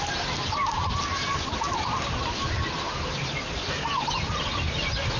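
Bird calls: a few short, wavering phrases about a second, two seconds and four seconds in.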